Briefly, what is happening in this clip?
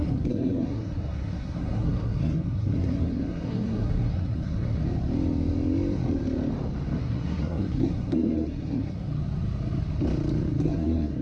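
Dirt bike engine running as the bike is ridden, its revs rising and falling repeatedly with the throttle, with clattering and occasional sharp knocks from the bike over rough ground.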